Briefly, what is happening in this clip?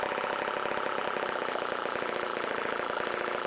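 Miniature water-cooled, spark-ignition four-stroke gasoline model engine running steadily with a rapid, even firing beat.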